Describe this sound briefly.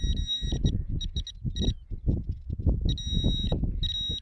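Metal detector beeping in repeated bursts of pulsed, high-pitched tones as it is passed over soil, signalling a very small metal target that turns out to be a small coin. Short knocks and scrapes of soil being dug and handled run underneath.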